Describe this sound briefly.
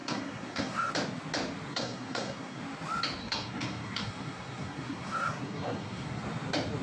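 UV flatbed printer at work.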